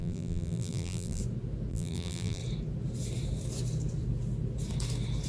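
Magic: The Gathering trading cards being handled and slid past each other, making a few soft rustles, about four brief brushes, over a steady low hum.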